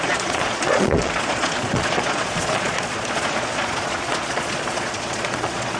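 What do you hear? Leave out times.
Soft hail pattering steadily in a short shower, small pellets going splat on impact. A few sharper knocks stand out.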